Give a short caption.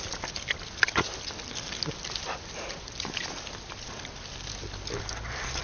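Piglets eating bread rolls up close, chewing and snuffling at the food in quick, irregular crunches and smacks.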